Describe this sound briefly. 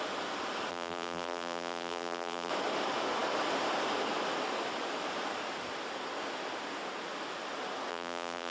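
Ocean surf: a steady rush of breaking waves that swells and ebbs.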